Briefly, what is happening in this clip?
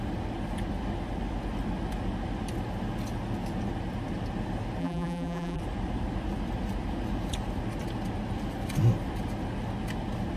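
Steady hum of a car running, heard from inside the cabin, with faint chewing as a man eats chicken wings.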